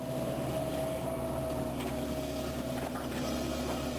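Tracked hydraulic excavator working as it swings its boom: the engine runs steadily, with a steady high whine over its drone.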